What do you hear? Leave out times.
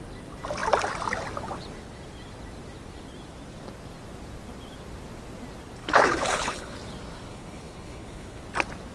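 Hooked pike splashing at the water's surface beside the boat while it fights the line.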